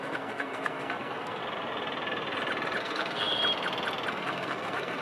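Starter motor cranking a KTM 390 Adventure...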